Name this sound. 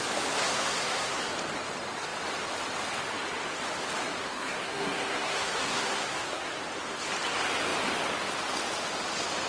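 ocean waves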